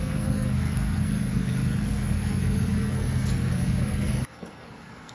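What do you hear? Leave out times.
Steady low motor hum, engine-like.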